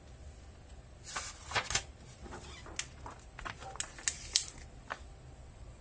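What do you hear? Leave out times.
A thin plastic flexi-disc sheet bound into a magazine is handled and laid flat.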